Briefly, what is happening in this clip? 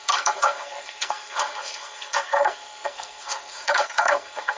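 The four-jaw chuck of a manual Colchester metal lathe being turned and handled by hand, giving irregular light metallic clicks and knocks.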